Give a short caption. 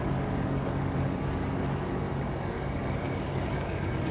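Solis compact tractor's diesel engine running with its rear-mounted Wessex flail mower spinning as it mows grass.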